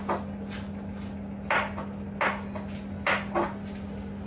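Kitchen utensils knocking and clinking at the worktop: about seven sharp, irregularly spaced knocks with a slight metallic ring. A steady low hum runs underneath.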